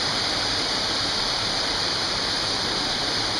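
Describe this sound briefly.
Stream water rushing and splashing steadily over boulders in small cascades.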